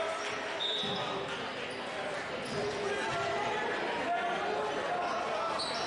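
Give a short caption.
A basketball dribbled on a hardwood gym floor during play, with sharp bounces over steady crowd chatter echoing in a large gymnasium.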